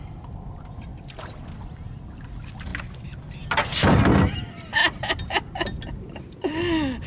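A man's loud cheering shout about three and a half seconds in, followed by a quick run of short sharp sounds and a cry that rises and falls in pitch, over steady wind and water noise on an open boat.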